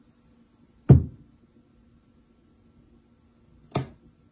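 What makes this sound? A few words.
knocking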